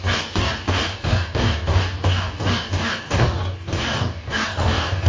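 Boxing gloves thudding into a freestanding punch bag in rapid jab-cross-hook-uppercut combinations, about four hits a second.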